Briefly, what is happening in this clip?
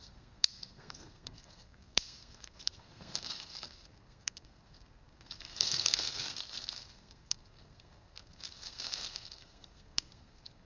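Dry leaves and twigs rustling and crackling in bursts as they are gathered and moved by hand on a forest floor, with about six short sharp clicks of twigs in between.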